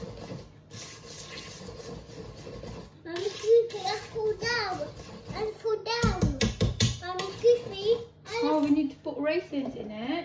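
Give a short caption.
A young child and a woman talking.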